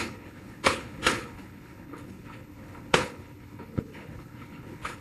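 Five sharp clicks and taps of small hard parts being handled, spread unevenly over a few seconds, the last one softer.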